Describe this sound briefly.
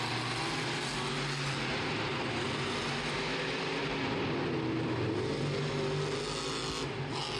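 Monster truck engines running and revving, their pitch rising and falling, over a steady wash of engine noise.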